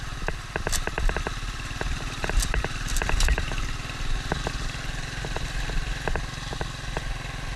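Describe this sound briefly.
Motorbike riding along a rough dirt road, its engine running under a steady low rumble, with frequent knocks and rattles as it jolts over the ruts.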